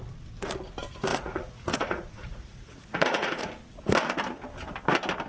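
Chopping: a heavy blade striking a wooden block in irregular strokes, roughly two a second, several of them with a short crunching tail.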